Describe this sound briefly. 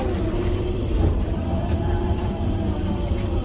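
Diesel engine of a Timberjack 608B feller buncher running steadily under working load, heard from inside its cab, with a deep rumble and a steady drone.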